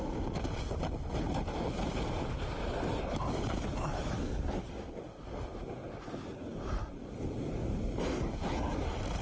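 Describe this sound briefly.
Wind rushing over the microphone at speed while a splitboard slides and scrapes over wind-crusted snow.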